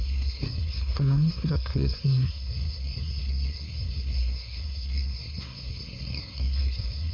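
Crickets trilling steadily in a continuous high chorus, over a low rumble. A short voice cuts in briefly about a second in.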